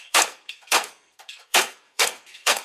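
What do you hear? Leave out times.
Rapid handgun fire.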